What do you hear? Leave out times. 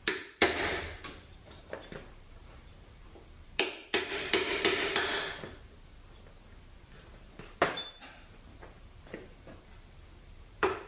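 Hammer blows knocking a seal out of a THM-125C transmission case.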